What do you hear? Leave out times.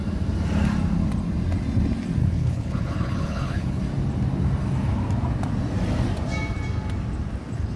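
Steady road traffic running past, with repeated sharp knocks of a knife chopping into palmyra palm fruit husks.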